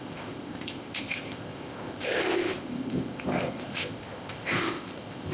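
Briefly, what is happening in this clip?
Paper-craft handling sounds: scattered sharp clicks and soft rustles of card and paper as backing is peeled from sticky foam pads and die-cut layers are pressed into place, over a faint steady hum.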